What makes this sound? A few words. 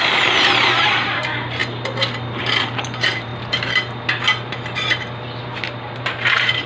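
power drill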